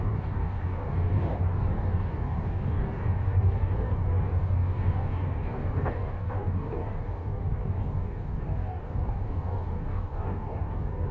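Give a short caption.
Duronto Express passenger train running at high speed: a steady rumble of the wheels on the rails that swells a little now and then, with a few sharp clicks. Heard from on board the train.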